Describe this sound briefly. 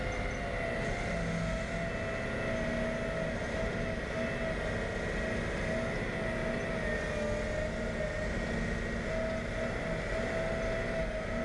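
Caterpillar 769C off-highway haul truck's V8 diesel engine running under load, heard from inside the cab, with a steady whine over the engine note.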